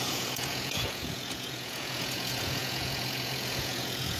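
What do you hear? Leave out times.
Honda four-cylinder engine idling steadily while it warms up.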